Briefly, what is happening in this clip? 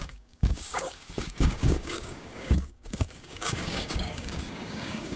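Trading-card case packaging being handled and opened.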